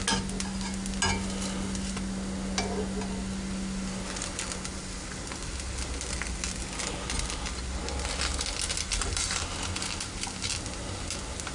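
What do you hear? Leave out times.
Thin pancake batter sizzling in a non-stick frying pan while a spatula scrapes and taps against the pan as the pancake is loosened and turned over, with a handful of sharp clicks and knocks.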